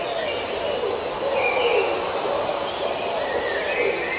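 Birds calling in a forest soundscape: a low call that rises and falls, about one a second, over higher chirps and faint short notes.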